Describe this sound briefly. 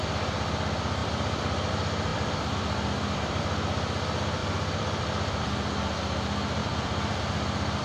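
EZ Boardwalk 40 band sawmill's engine running at a steady speed, its pitch and level unchanging.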